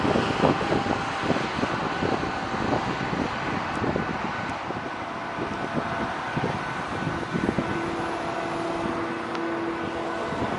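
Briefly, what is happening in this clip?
Rail maintenance-of-way equipment, a hi-rail truck and track machines, rolling past on the rails with engines running and steady whining tones coming and going over a clattering noise.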